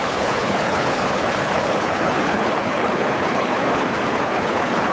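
Creek rapids roaring: white water rushing and cascading over rock ledges, a loud, steady, unbroken rush.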